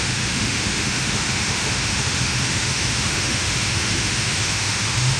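High-pressure spray from a WashWorld Razor touchless car wash's overhead gantry arm hissing steadily against a car, applying the protective product stage, with a low machine hum underneath.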